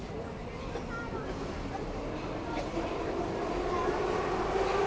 Budapest, Deak Ferenc Ter Metro Station - Escalator
A walk by an escalator to the platform of the metro station of line M3, a train is leaving, another escalator is audible. The old ones are faster in Budapest than in most cities.
4 December, ~15:00